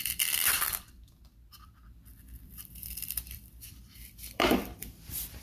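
Velcro hook-and-loop squares rasping as a plastic wireless charging pad is worked onto a 3D-printed plastic tray: a loud rasp in the first second, then a shorter one about four and a half seconds in.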